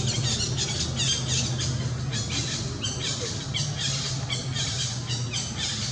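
Many short, high-pitched squeaky chirps in quick succession, over a low steady hum.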